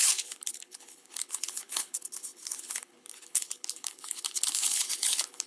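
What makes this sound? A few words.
cellophane wrapper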